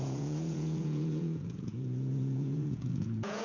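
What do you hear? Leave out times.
Rally car engines at full throttle, revving up and dropping back through quick gear changes as the cars drive past.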